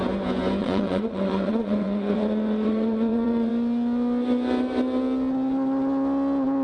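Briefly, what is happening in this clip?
Racing car's engine heard from inside the cabin, driven hard: its note climbs under acceleration and drops sharply at gear changes, rising and falling repeatedly as the car brakes for corners and accelerates out of them.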